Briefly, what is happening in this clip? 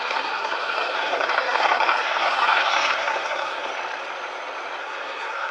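A Class 37 diesel-hauled test train running away.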